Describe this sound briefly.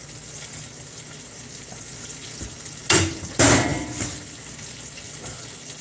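Crappie and bluegill fillets frying in a pan with a faint, steady sizzle.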